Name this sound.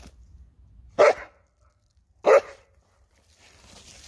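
dog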